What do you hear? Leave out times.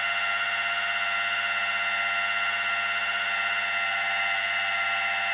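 Flatbed tow truck's winch whining steadily as it pulls the car up the bed.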